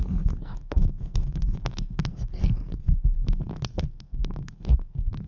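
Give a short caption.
Crinkly yellow plastic wrapper squeezed and crumpled by hand right on the microphone, crackling in many quick small clicks.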